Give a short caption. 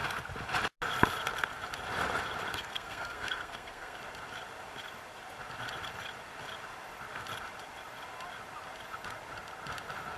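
Sea surf washing and breaking over rocks.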